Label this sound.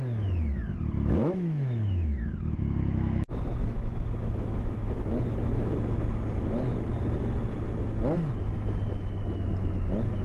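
motorcycle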